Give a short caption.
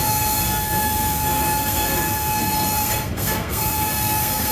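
Cab of an AGE-30 diesel-electric locomotive under way: a loud, steady rumble of engine and running gear, with a thin high tone that comes and goes several times.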